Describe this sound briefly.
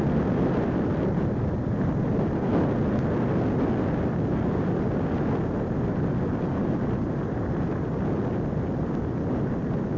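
Loud, steady wind rush over the camera's microphone while riding a bicycle, a dense low rumble with no breaks.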